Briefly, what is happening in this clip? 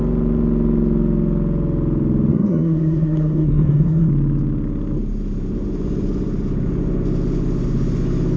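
Ford Mustang's engine heard from inside the cabin while driven on track, its pitch rising and falling as it accelerates and lifts.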